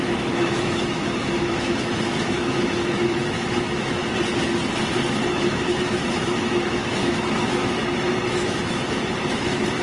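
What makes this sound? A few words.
freight train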